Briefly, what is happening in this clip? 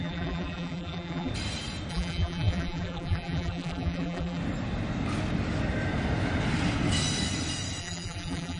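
Double-stack intermodal well cars rolling past on steel rails, a steady heavy wheel-on-rail rumble.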